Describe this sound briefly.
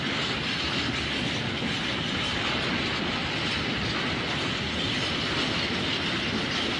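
Freight train of open freight wagons rolling past at close range: a steady rumble and clatter of wheels over the rail joints, with a high metallic hiss from the wheels.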